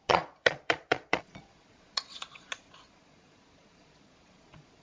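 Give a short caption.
A metal spoon clinking against a small glass bowl while stirring sauce.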